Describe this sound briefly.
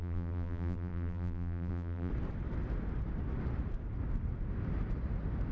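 Yamaha MT-03 motorcycle riding at road speed: a steady rush of wind over the microphone with the engine running underneath.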